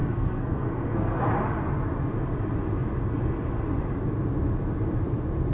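Road and engine noise inside a moving car's cabin: a steady low rumble, with a brief swell of louder noise about a second in.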